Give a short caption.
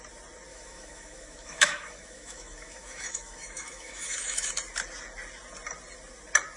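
Stainless-steel lever-press juicer crushing pomegranate seeds.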